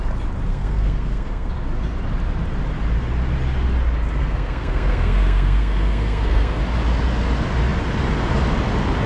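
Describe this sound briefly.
City street traffic: a steady rumble of passing vehicles.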